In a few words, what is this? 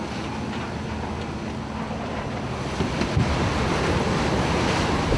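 ocean waves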